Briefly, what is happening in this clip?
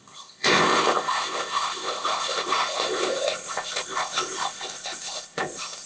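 A wooden spatula stirring and scraping besan frothing in ghee in a stainless steel kadhai.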